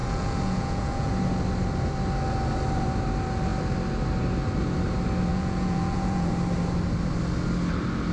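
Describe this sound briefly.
Kawasaki Z650 parallel-twin engine running while riding, over steady wind noise.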